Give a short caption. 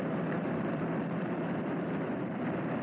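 Honda CB400SS single-cylinder engine running at a steady, easy cruise, mixed with a constant rush of wind and road noise from the moving bike.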